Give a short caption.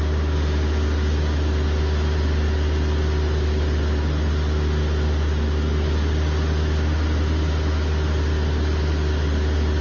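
Steady drone of a single-engine propeller light aircraft's engine and propeller in flight, heard from inside the cockpit, with a deep low hum and a constant higher tone above it.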